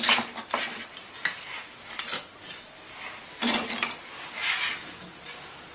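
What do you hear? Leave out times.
Lumps of charcoal clinking and knocking against each other and a metal bucket as they are taken out and stacked one by one onto glowing embers in a sunken irori hearth. The clinks are sharp, hard and irregular.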